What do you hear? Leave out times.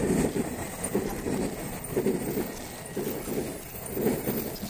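A JR Freight EH500 electric locomotive hauling a container freight train approaches with a steady whine.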